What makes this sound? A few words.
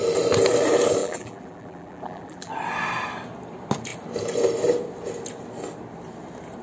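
slurping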